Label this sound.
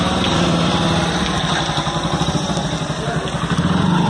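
engine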